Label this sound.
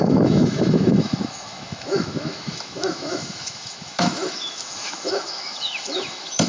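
throwing knife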